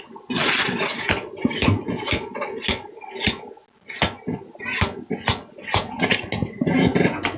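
Pokémon trading cards being flicked through one by one in the hands: a faint, irregular series of light card snaps and slides, with denser rustling near the end as the foil booster packs are handled.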